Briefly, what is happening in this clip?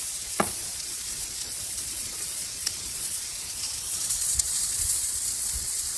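Beef steaks sizzling on a hot cast-iron grill plate.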